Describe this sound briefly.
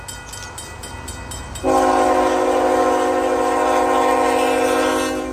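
Nathan K5HL five-chime horn on a CN GE ET44AC freight locomotive sounding for a level crossing: a long blast, a short one.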